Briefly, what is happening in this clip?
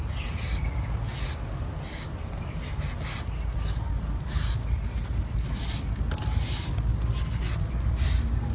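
Green papaya being shredded with a hand shredder.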